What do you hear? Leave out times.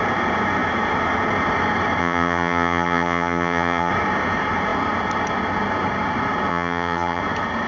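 Steady rushing of flue gas out of a Rheem RGRM condensing gas furnace's vent pipe, pushed by the furnace's power-vent draft fan, with an even fan hum.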